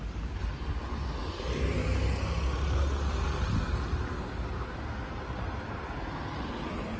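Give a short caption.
Street traffic.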